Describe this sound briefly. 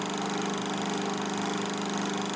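Film projector running: a steady mechanical hum with a fast, even flutter underneath.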